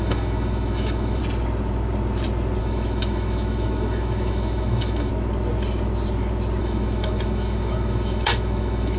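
Handling of a CD digipak: faint ticks and rustles of the cardboard case, then one sharp click about eight seconds in as the disc is popped off its tray hub. A steady low hum runs underneath.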